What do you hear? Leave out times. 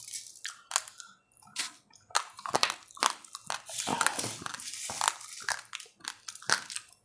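Raw, uncooked rice grains being crunched and chewed in the mouth: a rapid, continuous run of sharp crunches.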